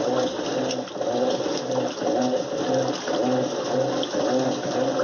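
Electrolux Turbo Limpeza 8 kg top-loading washing machine agitating a load of clothes in water: a motor hum that pulses about twice a second with each swing of the agitator, with water sloshing and splashing in the tub.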